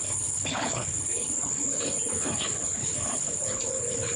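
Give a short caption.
A steady, high-pitched chorus of insects trilling without a break, with a few faint clicks and knocks over it.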